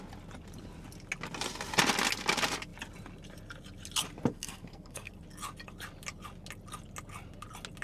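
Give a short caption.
Crunchy tortilla chips, Paqui Haunted Ghost Pepper chips, being chewed with the mouth close to the microphone.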